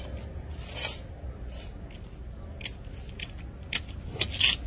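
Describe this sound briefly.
Metal hand garden tools clinking and clanking as they are picked through and handled, in an irregular run of short sharp clicks.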